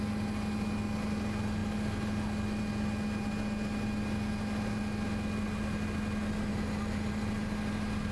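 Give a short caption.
Helicopter in flight heard from inside the cabin: the engine and rotor run as a loud, steady drone with a strong low hum.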